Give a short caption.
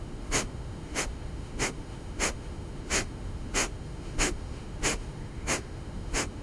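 Kapalabhati breath of fire. One longer breath comes first.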